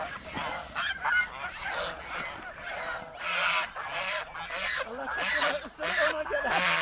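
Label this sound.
goose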